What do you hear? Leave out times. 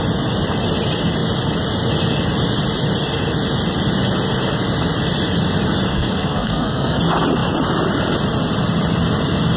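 Steady background hiss.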